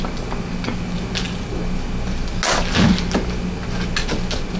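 Hands breaking apart a steamed blue crab: small scattered cracks and snaps of shell, with two louder sharp snaps a little past the middle.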